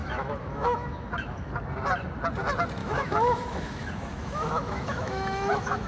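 Waterbirds calling from the lake: many short, overlapping calls in quick succession, with small birds chirping higher up.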